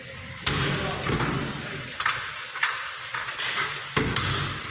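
Aluminium cabinet doors being handled, giving two sharp knocks, about half a second in and again about three and a half seconds in, with a person talking in between.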